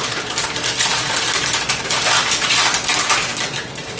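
Many light clicks and taps with paper rustling as baked macaron shells are peeled off parchment paper, flipped upside down and set down on a plate.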